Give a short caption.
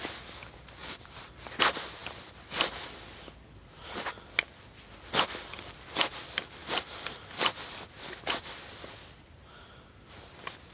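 Knife blade whittling a small piece of wood into a thin, flat wedge.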